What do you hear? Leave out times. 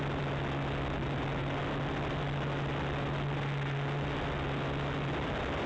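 Small engine of a radio-controlled model airplane running steadily in flight, heard through the onboard camera's microphone under heavy wind rush, loud enough to distort.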